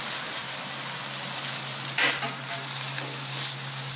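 Bone-in rib roast and hash browns searing on a Blackstone flat-top griddle: a steady frying sizzle over a faint low hum, with one sharp tap about two seconds in.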